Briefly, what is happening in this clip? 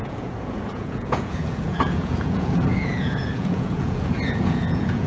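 Vintage Sóller electric tram and its open trailer cars running across a steel girder bridge: a low rumble that grows louder as it approaches.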